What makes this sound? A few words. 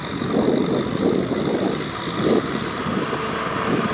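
tractor engine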